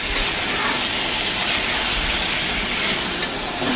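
Cubes of boiled taro sizzling steadily in spiced oil in a metal karahi while being sautéed, with a metal spatula stirring through them and a few light clicks against the pan.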